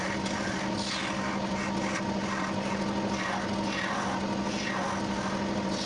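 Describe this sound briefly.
Wood lathe running with a steady motor hum while a long-handled turning gouge cuts a spinning wooden spindle, giving repeated scraping, shaving strokes.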